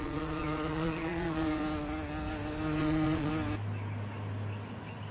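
A flying insect buzzing in a steady, slightly wavering hum, which stops abruptly about four seconds in, leaving only a faint low hum.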